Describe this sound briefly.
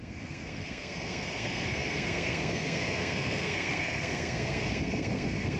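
Jet airliner engines: a distant low rumble from a climbing jet.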